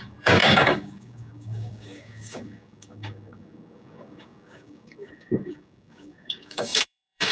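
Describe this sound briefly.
Wooden clatter from braiding on a takadai: the wooden tama bobbins knocking together and the wooden sword being handled in the threads. It comes in short, irregular bursts with silences between.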